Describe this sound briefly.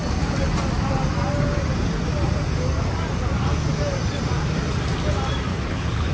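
Steady low rumble of road traffic with indistinct voices mixed in.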